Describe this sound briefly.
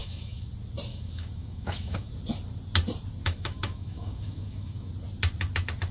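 Side-cut can opener being turned in small steps on the bottom of a pressurized aerosol can, giving sharp, irregular clicks and ticks.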